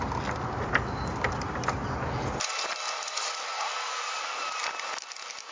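Hand ratchet clicking in short, irregular runs, with small metal clinks of fittings being fastened at a car battery's mount.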